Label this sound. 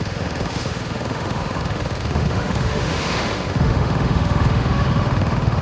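engine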